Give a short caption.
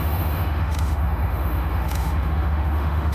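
Diesel-hauled freight train passing close by.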